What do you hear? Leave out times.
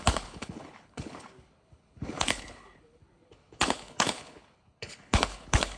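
Pistol shots fired in quick pairs, the double-taps of a practical-shooting stage run, four pairs with short pauses between.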